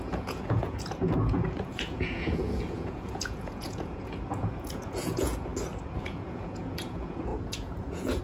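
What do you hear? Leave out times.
Close-miked eating: wet chewing and lip smacking with frequent sharp mouth clicks, along with fingers squishing and wiping soft curry and rice on a plate.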